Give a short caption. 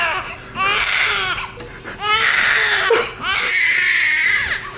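Newborn baby crying.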